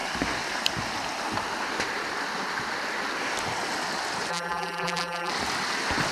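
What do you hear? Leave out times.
A stream running under a wooden footbridge: a steady rush of water that slowly grows louder, with scattered footstep knocks on top.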